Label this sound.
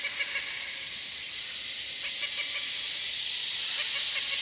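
hiss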